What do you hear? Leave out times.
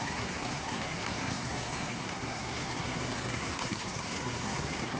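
Steady low rumbling outdoor background noise with a few faint ticks, and no drone buzz or other clear tone.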